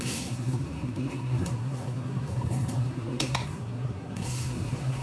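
A utensil scooping and scraping coarse rock salt in a metal wok, gritty scrapes and clinks against the pan in several short bursts, as the baked salt crust is broken away from a salt-baked chicken. A steady low hum runs underneath.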